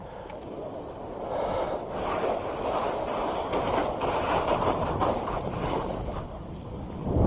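Skis hissing and scraping through powder snow on a fast descent. Near the end a loud, deep rumble of wind on the microphone comes in as speed picks up.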